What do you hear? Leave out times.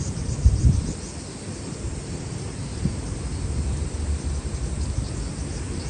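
Outdoor ambience.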